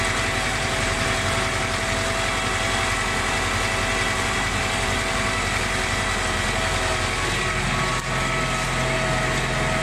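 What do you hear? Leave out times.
IMT 560 tractor's diesel engine running steadily under load while pulling a disc harrow, heard from inside the cab.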